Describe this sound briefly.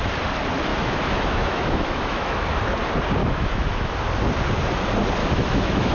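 Rushing whitewater of river rapids, a steady loud noise, with wind buffeting the microphone.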